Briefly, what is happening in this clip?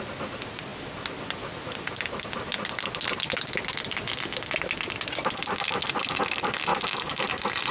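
Hot melted pine resin and birch oil crackling and sizzling in a small metal can over an alcohol burner while being stirred with a stick, beginning with scattered clicks and thickening into dense crackling.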